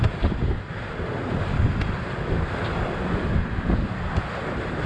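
Stiff wind gusting across the microphone, a rough, fluctuating rumble with a steady rush over it.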